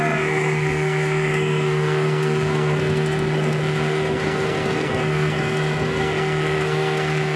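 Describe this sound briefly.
Small passenger boat's engine running steadily at cruising speed, heard from on board, with a constant low hum and overtones that do not change.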